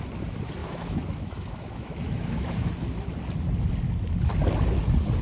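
Wind buffeting the microphone, over small sea waves splashing and lapping close by.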